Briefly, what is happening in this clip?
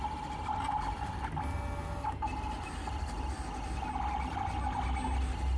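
SkyCut vinyl cutting plotter contour-cutting printed vinyl stickers: its carriage and feed motors whine steadily, swelling and easing as the cutting head moves, over a low hum.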